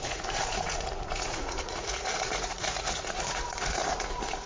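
Thin clear plastic packaging crinkling in the hands as it is worked open, a run of irregular small crackles.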